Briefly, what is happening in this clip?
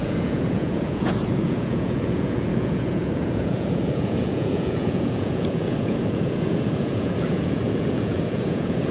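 Steady rushing noise of wind and water outdoors.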